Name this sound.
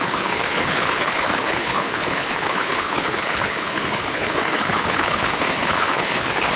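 rain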